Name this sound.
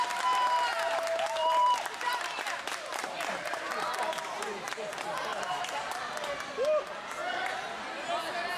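crowd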